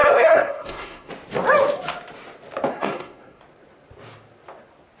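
Dog-like barking yelps, three of them about a second and a half apart, each rising then falling in pitch; the first is the loudest and the last the weakest.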